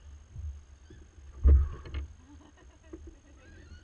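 A fish being hauled by hand out of the water onto a fibreglass boat deck: one heavy thump about one and a half seconds in, then a lighter one half a second later, with a few small knocks.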